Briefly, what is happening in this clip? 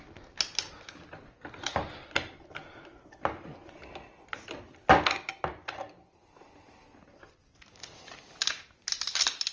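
Steel crowfoot wrench on a torque wrench clinking against an AR-15 barrel nut, with the wrench ratcheting as the nut is tightened toward 32 foot-pounds. Scattered sharp metallic clicks run throughout.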